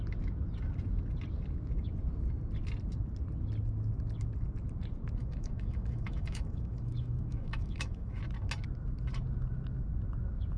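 Cats eating food, with irregular chewing clicks over a steady low rumble of background noise.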